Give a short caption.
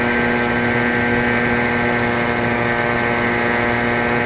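Electric motor and propeller of an EP Falcon 3 R/C plane, heard through its onboard camera.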